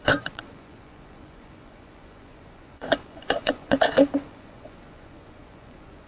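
Air rifle sounds: one sharp shot-like click just under half a second in, with two faint taps right after it, then a quick run of six or seven sharp metallic clicks around three and a half seconds in.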